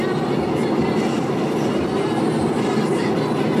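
Steady low rumble of a car's running engine and cabin noise, heard from inside the car.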